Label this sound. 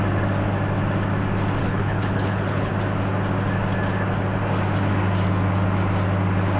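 engine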